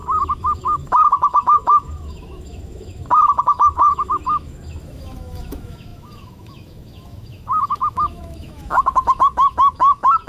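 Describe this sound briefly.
Zebra dove (perkutut) singing.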